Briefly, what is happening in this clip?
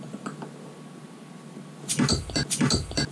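A metal bottle opener prying the crown cap off a glass beer bottle: a few faint handling clicks.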